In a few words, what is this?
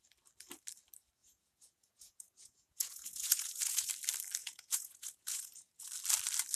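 paintbrush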